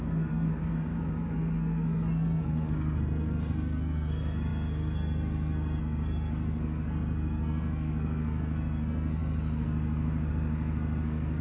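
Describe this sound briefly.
Single-deck diesel bus engine running as it drives.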